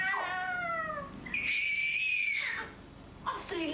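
Baby crying: two falling wails, then a long high-pitched squeal. A woman's voice comes in near the end.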